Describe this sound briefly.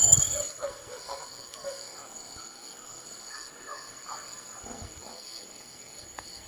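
Marmosets calling.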